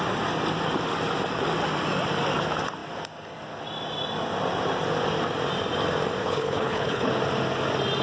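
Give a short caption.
Steady rushing noise of a flooded street, with faint voices in it.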